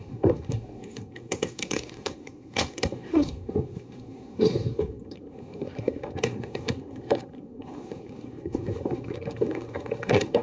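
Hand screwdriver turning screws into the plastic hinge bracket of a refrigerator door flipper assembly: irregular small clicks and scrapes of metal bit and plastic, with a louder cluster of clicks near the end.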